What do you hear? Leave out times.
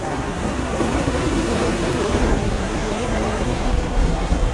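Ocean surf breaking and washing on the beach: a steady rushing that swells and eases, with wind rumbling on the microphone.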